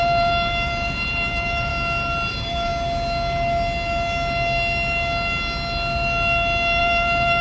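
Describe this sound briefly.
Quarry warning siren holding one steady, unchanging tone, the alert sounded before a blast is fired.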